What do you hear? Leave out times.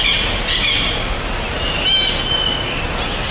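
Several birds calling: many short chirps and whistled notes, some falling in pitch, over a faint steady outdoor background.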